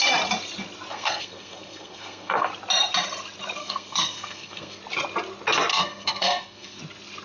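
Dishes being hand-washed in a kitchen sink: a plate and drinking glasses clink and clatter about seven times at irregular moments, with the tap running faintly underneath.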